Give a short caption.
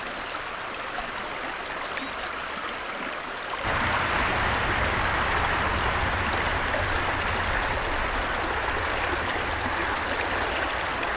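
Shallow, fast-flowing river running steadily over its bed.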